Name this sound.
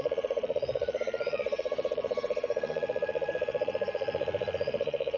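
trill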